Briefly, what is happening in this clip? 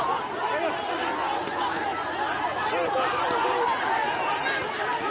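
A crowd of many people shouting and calling out over each other at once, a dense, continuous tangle of voices.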